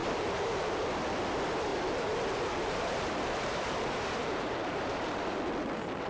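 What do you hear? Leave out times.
Wind rushing over the microphone of a moving motorcycle, a steady loud rush that covers the engine.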